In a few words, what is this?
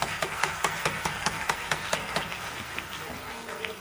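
clapping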